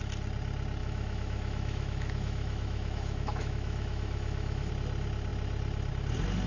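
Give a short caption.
LiuGong hydraulic excavator's diesel engine running steadily while the machine clears a bench.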